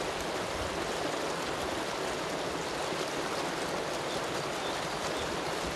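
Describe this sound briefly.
Stream water rushing and foaming down a narrow channel along a sloping stone slab, a steady, unbroken rush of white water.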